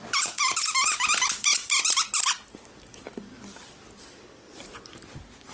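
Dog's squeaky toy squeaked rapidly many times over about two seconds, then faint mouthing sounds.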